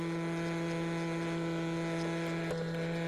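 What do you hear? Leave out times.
Electric motor and propeller of an EasyStar FPV foam plane running at steady high throttle, heard from the onboard camera.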